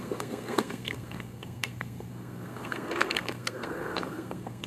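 Thin plastic shipping bags crinkling and crackling faintly as hands lift and handle them in a styrofoam box, in scattered sharp crackles.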